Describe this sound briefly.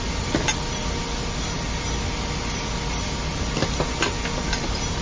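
Steady low drone of running ship's engine-room machinery, with a few sharp metal clinks as a gear puller is worked on an electric motor rotor's shaft to draw off its bearing.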